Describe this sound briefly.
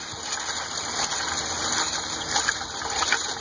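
Steel chain harrow dragged over pasture ground by a horse, its linked tines rattling and clinking continuously as it breaks up manure and matted grass.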